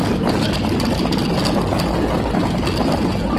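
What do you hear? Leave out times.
Boeing 737 cabin noise while taxiing: a steady low engine hum and rumble with airy hiss over it, heard from a window seat over the wing.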